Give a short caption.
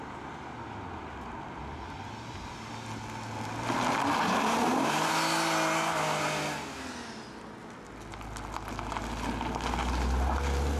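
Cars driving past one at a time, about four in turn, each engine revving up as it pulls away.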